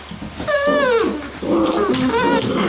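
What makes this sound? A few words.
puppy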